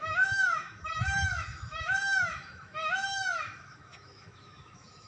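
An animal calling: five loud calls in a row, each rising and falling in pitch, about one a second; the calls stop about three and a half seconds in.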